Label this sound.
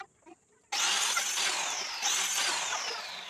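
circular saw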